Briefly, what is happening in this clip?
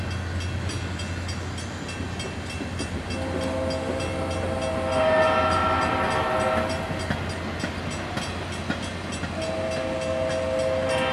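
Passenger coaches roll past with a steady low rumble while the SD40-3 diesel locomotive at the head of the train sounds its multi-tone horn: long, long, short, long. This is the standard signal for a grade crossing.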